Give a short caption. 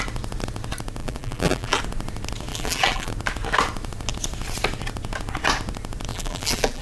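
Tarot cards being dealt one at a time from the deck into a spread.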